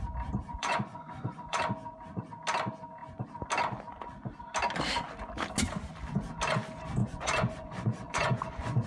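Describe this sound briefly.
A 7 hp Monitor upright hit-and-miss engine running.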